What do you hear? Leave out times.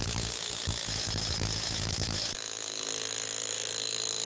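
A power tool spins a socket on a long extension, running in a bolt that draws a drive sprocket onto a hydraulic motor shaft.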